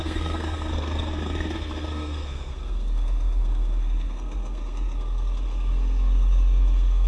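Dirt bike engine running on the throttle, its pitch dropping about two seconds in as the rider rolls off and slows, then a steady low rumble.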